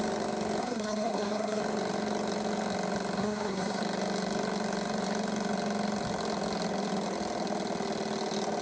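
GF Mars high-speed model steam engine running fast and steady on steam from a Pendle boiler, an even, unbroken note.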